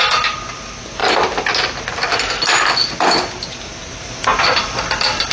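Bolt hardware clinking and ticking against the steel upright of a Rogue gym rig as it is fitted by hand, in several short runs of metallic clicks.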